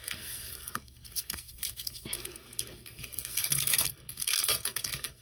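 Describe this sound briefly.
Plastic sleeve and paper sticker sheets crinkling and rustling as they are handled, with light taps.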